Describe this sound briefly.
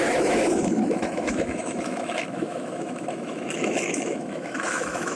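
Skateboard wheels rolling on asphalt.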